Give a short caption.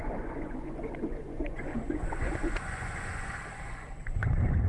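Scuba diver's breathing heard underwater: continuous bubbling and gurgling of exhaled air from the regulator.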